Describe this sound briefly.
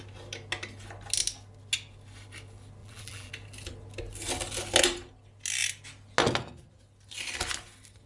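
Hands working a piece of felt-backed linoleum: irregular rubbing, scraping and rustling strokes as the white felt backing is peeled and rubbed off the sheet.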